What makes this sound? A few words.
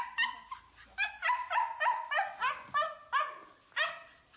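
dog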